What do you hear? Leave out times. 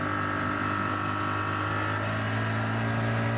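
Motorboat engine running steadily, heard from aboard the boat under way.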